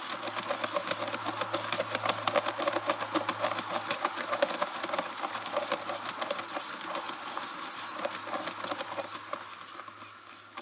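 Rapid crackling and scratching of the wood-chip nest lining in a wooden nest box as a female kestrel shuffles down onto her eggs, with a steady low hum underneath. The crackling is densest in the first half and fades out near the end as she settles.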